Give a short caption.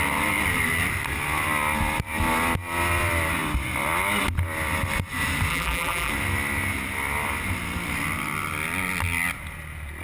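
Motocross bike engine under hard riding, its pitch climbing and falling again and again with throttle and gear changes, mixed with many sharp knocks and clatter, picked up by a helmet-mounted camera.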